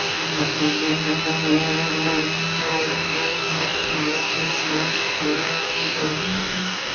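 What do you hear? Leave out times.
Handheld rotary drill spinning a polishing pad with wet polish against a glass paperweight, its motor whining at a steady speed, the final polishing stage after wet-and-dry sanding.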